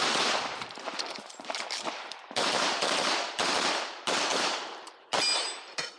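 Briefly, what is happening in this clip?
Pistol shots fired in quick pairs and short strings, with brief pauses between the strings.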